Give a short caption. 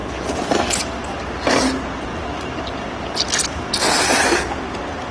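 Table sounds while eating.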